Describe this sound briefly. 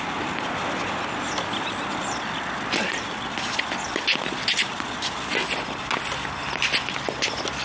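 Tennis balls struck by racquets and bouncing on a hard court during a rally: a run of sharp pops and smacks at irregular intervals, near and far.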